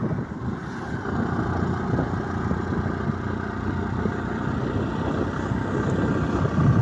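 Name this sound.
motorcycle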